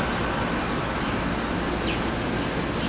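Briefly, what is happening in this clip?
Small birds chirping: about half a dozen short, high, falling chirps at uneven gaps over a steady outdoor background hiss.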